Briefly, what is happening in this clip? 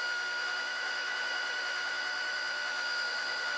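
Airplane jet engine mounted on a flat-bed truck running steadily at high power, blasting its exhaust to melt packed snow. A loud rushing roar with a strong, steady high-pitched whine on top.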